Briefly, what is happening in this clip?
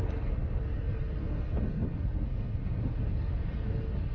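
Steady rush of wind buffeting a bike-mounted action camera's microphone, mixed with tyre noise on the path while riding, with a few faint brief ticks.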